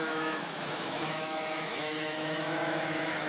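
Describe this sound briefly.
Several minimoto racing pocket bikes buzzing round the circuit, their small high-revving engines overlapping and rising and falling in pitch as riders accelerate out of the bends.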